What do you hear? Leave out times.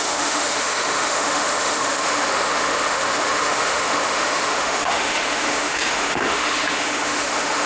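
Beaten eggs sizzling as they hit a hot pan of cooked nopales.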